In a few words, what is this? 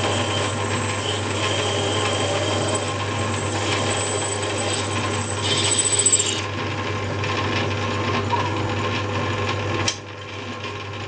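lathe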